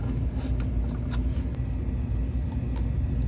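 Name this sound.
circuit board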